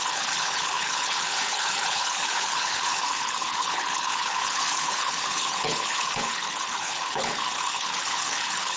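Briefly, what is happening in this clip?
Kitchen faucet running in a steady stream onto an African grey parrot and into a stainless steel sink.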